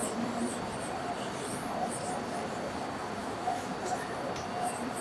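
Handheld whiteboard eraser wiping across a whiteboard in faint, repeated rubbing strokes.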